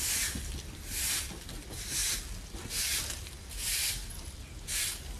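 Short hand broom sweeping a bare earth courtyard: a row of swishing strokes, about one a second.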